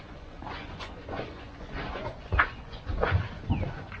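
Metal prayer wheels turning on their pivots, with a few short squeaks and several soft knocks.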